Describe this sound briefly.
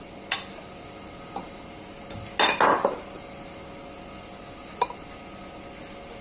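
Ceramic bowls and plates clinking and knocking against each other, with kitchen tongs tapping on the dishes.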